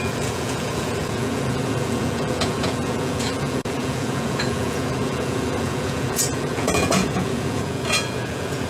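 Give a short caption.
Pork and kimchi cooking in a stainless steel pot, with a steady sizzle under a scattering of sharp clinks from utensils and the pot's glass lid.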